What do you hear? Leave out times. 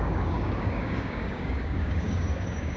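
Class 47 diesel locomotive's engine running with a low, deep drone over a steady rumble.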